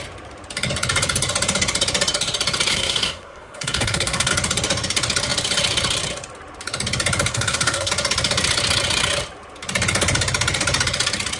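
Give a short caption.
Wood lathe spinning a large wooden vase blank while a hand-held turning tool cuts into it, making a loud, continuous noise.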